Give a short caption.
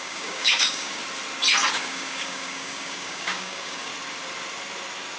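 Excavator's diesel engine running steadily.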